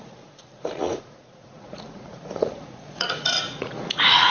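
Close-miked eating sounds: scattered mouth noises and chewing, with a spoon on a dish, and a loud rushing noise lasting about half a second near the end.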